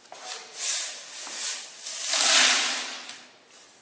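Water poured from a stainless steel pan into a plastic bucket to make brine, in two pours, the second louder and longer, tailing off near the end.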